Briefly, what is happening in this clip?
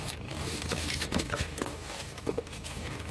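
Cardboard sleeve and plastic packaging of a Lunchables pizza kit being opened by hand: irregular crinkling, tearing and crackling as the clear plastic film is peeled back from the plastic tray, over a steady low hum.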